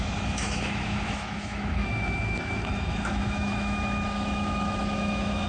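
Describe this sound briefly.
Large truck engine idling steadily.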